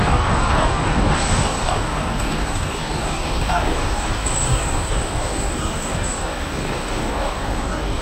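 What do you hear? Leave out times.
Wind rushing over a bicycle-mounted action camera's microphone while riding through city traffic, with engine and tyre noise from surrounding cars, vans and buses. A few brief high-pitched squeals come and go.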